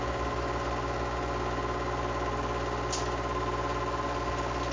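A small machine running with a steady whirring hum, and a single sharp click about three seconds in.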